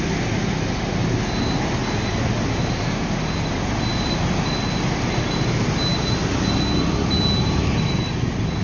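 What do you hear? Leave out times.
Road traffic driving through floodwater: motorcycle and car engines running while tyres splash and hiss through the water on the road.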